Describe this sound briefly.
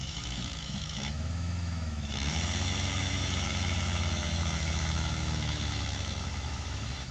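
Mitsubishi L300 pickup's diesel engine revved hard again and again, its pitch rising and falling, as it is forced at full load to climb a muddy slope with a cassava load.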